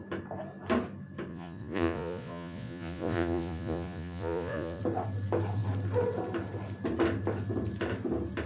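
A spatula stirring and scraping thick tomato-masala paste around a non-stick frying pan in irregular strokes, with a light sizzle of the paste frying. The paste is being fried down until the tomato's water cooks off.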